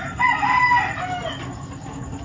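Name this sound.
rooster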